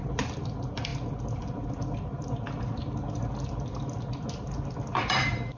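A large pot of curry soup bubbling as it simmers, with a wooden spoon stirring and knocking against the steel pot. Near the end there is one louder, sharper clatter.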